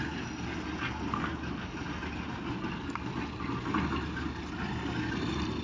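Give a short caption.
Steady low rumble of an engine running, with a few faint knocks.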